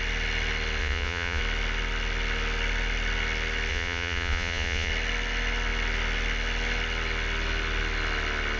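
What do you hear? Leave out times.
Paramotor engine and propeller running steadily in flight.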